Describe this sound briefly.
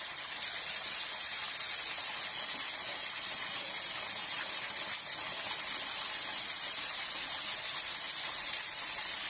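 Rushing water of a waterfall, a loud steady hiss that holds without a break.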